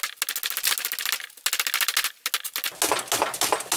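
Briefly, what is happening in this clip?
Hammer tapping on a microwave oven transformer's laminated steel core to drive the secondary coil out of its slot: runs of quick, light metallic taps, some with a brief ring.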